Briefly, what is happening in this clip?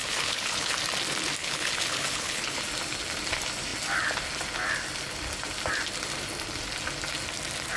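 Beef pieces sizzling and crackling in hot oil in a large metal kadai as a metal spatula stirs and scrapes through them, dry-roasting the meat for a Kerala beef fry.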